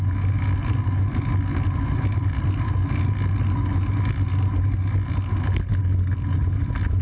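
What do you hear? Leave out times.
Steady, loud low rumble of a moving bicycle picked up by a GoPro Hero 2 mounted on the seat post: road vibration through the mount and wind buffeting the camera.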